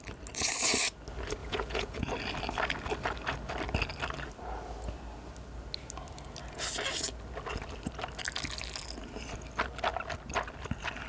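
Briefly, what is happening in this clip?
Close-miked slurping and chewing of Carbo Buldak creamy spicy fried noodles.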